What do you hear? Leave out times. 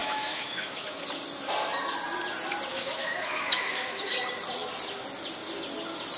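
Sparrows chirping and twittering in short scattered calls over a steady high-pitched insect drone.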